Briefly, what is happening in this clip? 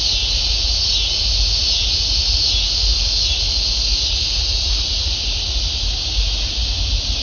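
Steady high-pitched chorus of insects, with a constant low rumble underneath.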